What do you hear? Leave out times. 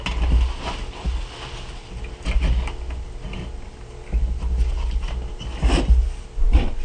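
Scattered plastic clicks, rubbing and low knocks as the belt arm and guide of a Work Sharp electric knife sharpener are handled to fit a coarse belt, the motor off.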